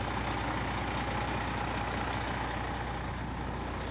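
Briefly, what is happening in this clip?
Detroit Diesel Series 60 straight-six of a 2001 MCI D4000 coach running under way, heard from the rear of the cabin as a steady deep rumble.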